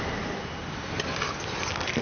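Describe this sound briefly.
Steady road traffic noise.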